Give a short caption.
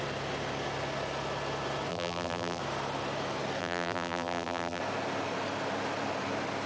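Helicopter engine and rotor noise heard from inside the cabin in flight: a loud, steady din with a few held tones, and one brief knock late on.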